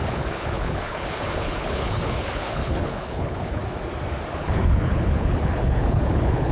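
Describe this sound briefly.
Ocean surf breaking on the beach, with strong wind buffeting the microphone.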